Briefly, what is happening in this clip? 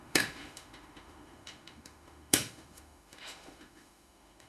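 Plastic K'nex pieces clicking as they are snapped together and handled on a wooden table.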